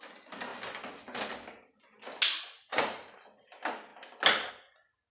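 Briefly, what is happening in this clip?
Plastic front casing of a Matrix Super Inverter split-type aircon indoor unit being handled and pressed into place: a run of sharp plastic clicks and knocks with scraping between them.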